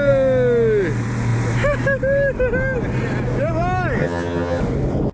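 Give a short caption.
Outboard motor of a small speedboat running steadily at speed, with rushing wind and water.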